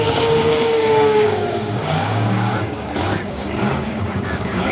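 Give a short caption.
Drag car engine held at high, steady revs during a burnout with the rear tyres spinning.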